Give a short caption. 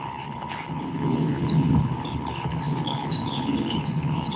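Low background noise from an open online-call microphone.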